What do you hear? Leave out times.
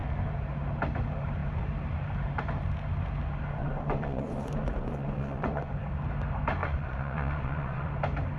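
Diesel railcar on the JR Yosan Line's Iyonada section running along the track: a steady low engine drone over rumbling wheels.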